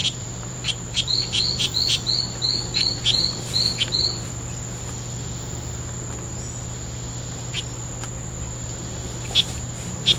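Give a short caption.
Strawberry poison dart frog (Oophaga pumilio) males calling.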